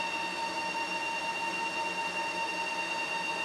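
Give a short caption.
HP ProLiant ML350p Gen8 server's cooling fans running during boot-up power and thermal calibration.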